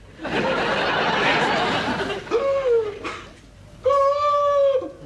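Studio audience laughing, then a single high, steady held note lasting about a second near the end.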